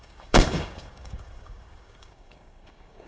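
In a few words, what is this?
carbide explosion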